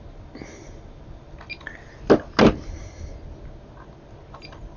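Two sharp plastic knocks about a third of a second apart, about two and a half seconds in, among a few lighter clicks, from handling a handheld multimeter and its detachable display.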